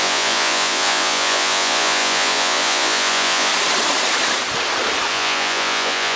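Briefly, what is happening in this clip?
Water rushing from a waterfall, a steady dense wash of noise.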